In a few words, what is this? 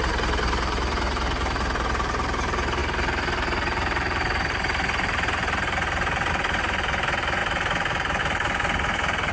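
diesel engine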